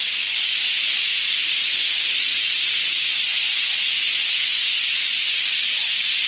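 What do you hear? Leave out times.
A large flock of birds chattering together at their evening roost, so many calls at once that they merge into a steady, high-pitched wash of sound.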